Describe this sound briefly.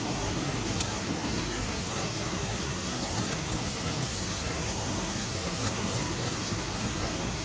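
Steady, even hiss of outdoor background noise, with a few faint clicks.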